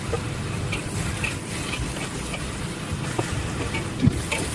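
Diced potatoes and eggplant strips sizzling in hot oil in a wok, with a few clicks of a metal spatula against the wok as they are turned.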